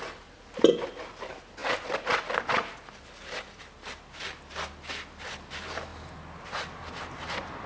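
A gloved hand scrubbing and wiping the combustion chambers of a Toyota Caldina 2.0 engine's aluminium cylinder head in short, irregular rubbing strokes, a few a second, cleaning off carbon loosened by a dimexide soak. A louder knock comes about half a second in.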